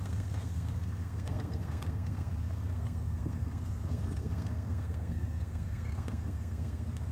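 A vehicle engine running steadily with a low, even rumble.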